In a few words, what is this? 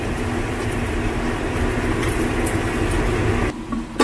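frying pan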